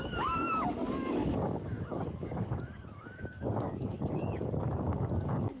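High-pitched squeals and shouts of children sledding, loudest in the first second with a few more cries later, over the scraping rush of plastic sleds sliding on snow.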